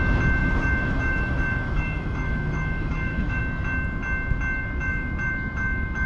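Railroad grade-crossing warning bell ringing in an even, rapid rhythm of close to three strikes a second as the crossing gates come down, the warning that a train is approaching. A truck engine rumbles low underneath.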